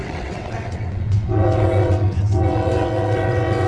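Diesel locomotive air horn sounding a chord of several notes, a short blast about one and a half seconds in, then after a brief break a longer blast, over the rumble of a passing train.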